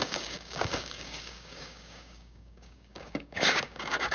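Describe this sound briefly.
Plastic shrink wrap being torn and peeled off a sealed cardboard trading-card hobby box, crinkling and crackling in irregular bursts.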